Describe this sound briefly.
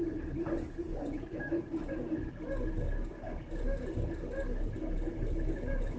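3D printers running inside an enclosure.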